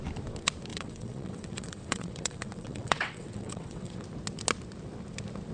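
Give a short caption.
Wood fire crackling and snapping in a small cast-iron wood stove, with sharp pops scattered throughout.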